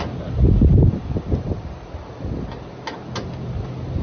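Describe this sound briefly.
Hands working on the opened outdoor unit of an air conditioner.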